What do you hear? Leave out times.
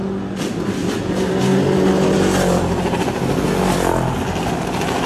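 Superbike racing motorcycle engines revving high and accelerating away from a race start. The pitch climbs in several sweeps, dropping back at each gear change.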